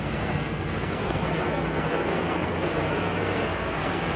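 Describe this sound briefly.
Steady rushing sea-and-wind ambience with a low, even hum underneath.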